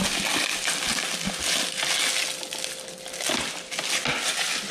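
Clear plastic bag crinkling as a speaker's wiring loom is unwrapped and pulled out of it, with louder rustles about three and a half and four and a quarter seconds in.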